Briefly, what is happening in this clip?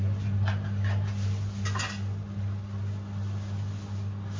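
Scraping and clinking of a tool against the metal strainer basket of an old clogged floor drain as the dirt is cleared out.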